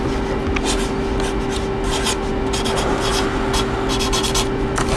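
Felt-tip marker writing on a white box: a run of short, faint scratching strokes as names are written out, over a steady low hum, with a couple of small clicks near the end.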